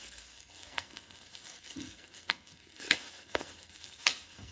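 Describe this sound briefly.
Newspaper crinkling and rustling as a wrapped beer bottle is unwrapped by hand, with a few sharper crackles.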